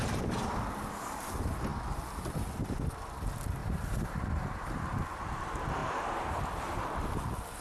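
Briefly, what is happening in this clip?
Wind buffeting a phone microphone.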